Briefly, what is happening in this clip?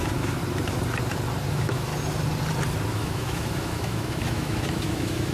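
A steady low mechanical drone, like a running engine, with a few sharp clicks.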